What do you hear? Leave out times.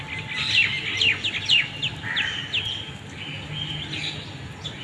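Small birds chirping: many quick, high, falling chirps, some coming in rapid clusters.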